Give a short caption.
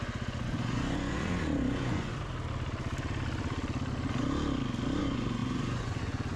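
Dirt bike engine running at a steady speed.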